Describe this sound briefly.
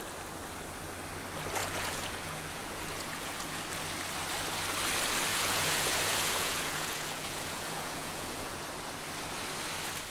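Eerie ambient horror score.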